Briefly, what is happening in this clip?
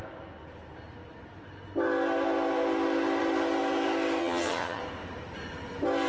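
Lead BNSF diesel locomotive's multi-note air horn sounding several long blasts as the train approaches, getting louder as it nears, with the rumble of the passing train underneath.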